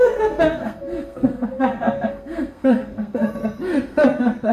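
A woman laughing in a long string of short chuckles, about three a second.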